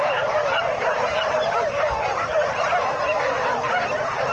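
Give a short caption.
A large pack of dogs yelping, whining and barking all at once in a dense, unbroken chorus of excited high cries.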